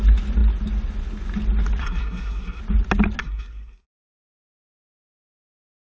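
A vehicle creeping over speed bumps with a low road-and-engine rumble, while the hitch-mounted platform bike rack and the mountain bike on it knock and rattle a few times as it rocks up and down. The sound cuts off suddenly about four seconds in.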